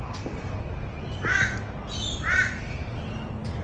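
A bird calling twice outdoors: two short calls about a second apart, each rising and falling in pitch.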